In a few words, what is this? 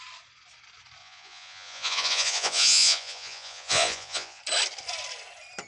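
RC car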